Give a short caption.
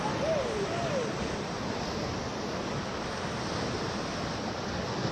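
Whitewater rapids rushing and churning around a paddle raft.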